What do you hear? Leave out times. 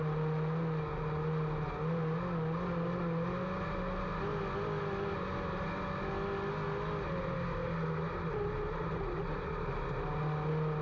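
IMCA Sport Mod race car's V8 engine running continuously and loudly.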